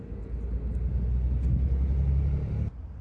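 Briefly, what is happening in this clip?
Road traffic on a city street.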